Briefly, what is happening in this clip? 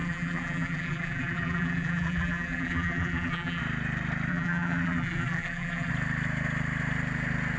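Small Honda petrol engine of a two-wheel hand tractor running steadily under load, driving its cage wheels through the mud of a flooded rice paddy.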